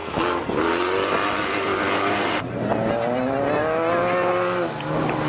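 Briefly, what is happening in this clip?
Off-road race car engine revving hard, its pitch climbing and falling several times.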